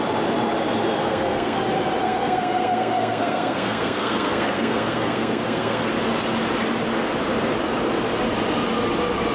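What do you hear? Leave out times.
New York City subway train running on the rails: a steady rumble with wheel squeal, thin squealing tones that slide slowly downward.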